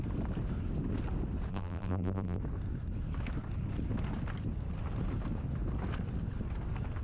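Mountain bike ridden hard down a rough, rocky dirt trail: heavy wind buffeting on the action camera's microphone over a steady rumble of tyres on loose stone. Frequent sharp clicks and rattles from the bike and flicked-up rocks run throughout.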